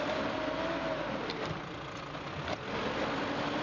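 Nissan Navara pickup's engine running as the truck crawls over rocky ground, its pitch wavering up and down, with a couple of sharp clicks about halfway through.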